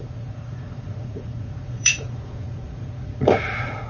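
A single sharp metallic click of a lighter about two seconds in, then a breathy puff as pipe smoke is blown out, over a faint steady low hum.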